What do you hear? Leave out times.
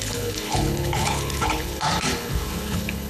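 Diced sweet potato and onion frying in oil in a cast iron skillet, sizzling steadily.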